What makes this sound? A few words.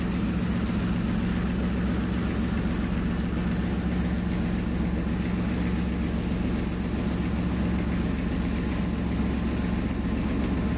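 diesel locomotive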